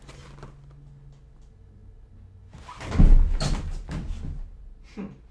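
Handling noise from a large hardcover picture book being swung around and held up: irregular low thumps and bumps with short rustles and clatters, starting about halfway through after a near-quiet stretch.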